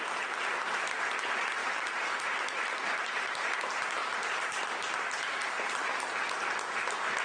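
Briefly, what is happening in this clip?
Audience applauding, a steady dense clapping that holds at one level.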